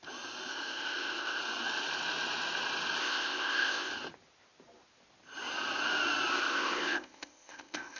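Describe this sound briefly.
Cordless drill boring a hole through the van's sheet-metal body for the camera wire.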